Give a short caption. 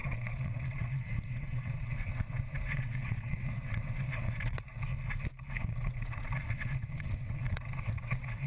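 Wind buffeting a bike-mounted action camera's microphone and knobby mountain-bike tyres rolling on a dirt trail, a steady loud rumble, with scattered sharp knocks and rattles as the bike hits bumps and ruts.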